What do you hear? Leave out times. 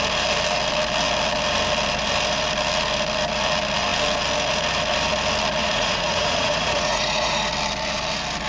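Small electric motor of a homemade Van de Graaff generator running steadily, driving its rubber-band belt, with a constant whine over a hiss.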